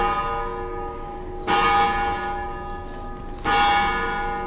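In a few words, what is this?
church bell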